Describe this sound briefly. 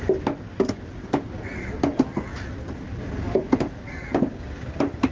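A heavy chopping knife striking down through trevally pieces onto a wet wooden cutting board.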